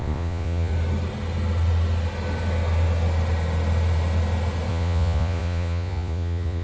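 Yanmar marine diesel engine running steadily as the sailboat motors along, a constant low drone.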